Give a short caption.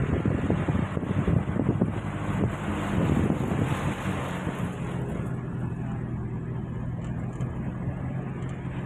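Engine and road noise of a large vehicle, heard from inside its cab while it drives.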